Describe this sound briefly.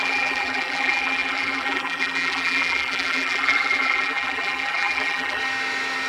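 iRobot Scooba floor-washing robot running as it scrubs wet tile, a steady whine of its brush and wet-vacuum motors made of several steady tones over a hiss.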